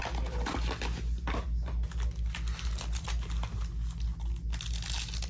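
Foil Topps Chrome card pack crinkling and tearing as it is handled and ripped open by hand: a run of short crackles and rips, busiest near the end, over a low steady hum.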